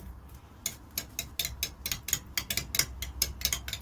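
A metal teaspoon stirring tomato sauce in a glass tumbler and clinking against the glass in a quick, uneven run of light ticks, several a second, starting about a second in.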